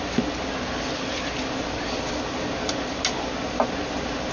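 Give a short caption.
A bone folder burnishing heavy cardstock flat, with a handful of sharp, irregular clicks as the tool taps and catches on the card and mat.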